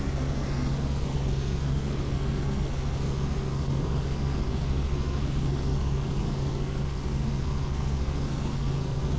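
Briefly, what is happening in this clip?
Helicopter in flight heard from inside the cabin: a loud, steady drone of engine and rotor with a constant low hum.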